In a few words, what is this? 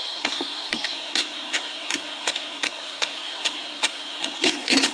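chopping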